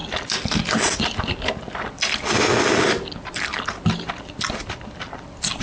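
Close-miked chewing and biting of pad thai rice noodles and bean sprouts, with wet, crunchy clicks throughout. About two seconds in comes the loudest sound, a long slurp of noodles.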